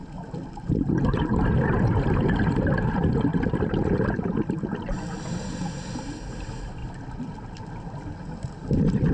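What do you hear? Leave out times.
Scuba diver breathing through a regulator underwater: hissing inhalations alternating with bubbling exhalations over several slow breaths.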